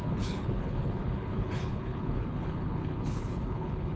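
Steady engine and road noise of a car driving at speed, heard from inside the moving car, with a deep, even rumble. The sound drops out for a moment near the end.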